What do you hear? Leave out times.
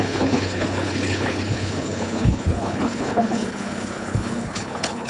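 Indeco hydraulic hammer on an excavator breaking rock.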